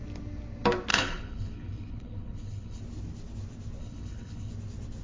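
A sharp double clack about a second in, the loudest thing heard, then a foam ink blending tool rubbing Distress ink onto a paper tag in quick, scratchy strokes.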